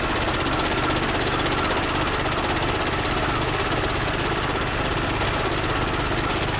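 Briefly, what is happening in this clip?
Wheel Horse garden tractor engine running steadily and loud under load as the tractor crawls over rough trail.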